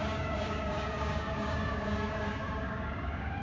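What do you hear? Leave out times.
Fire engine responding with its siren wailing up and down.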